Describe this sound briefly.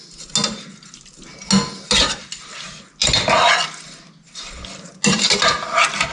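A metal spoon stirring food in a pot, scraping and clinking against the pot at irregular intervals, over a low steady hum.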